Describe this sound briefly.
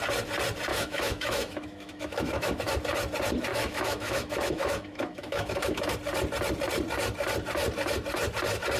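A carrot being grated on a metal hand grater.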